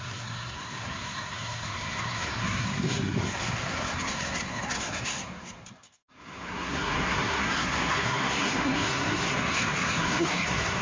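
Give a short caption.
Diesel engines of a truck and a Maxxi Bimo 102 combine harvester running steadily, as the harvester is unloaded off the truck. The sound is made of four stretches that each break off abruptly.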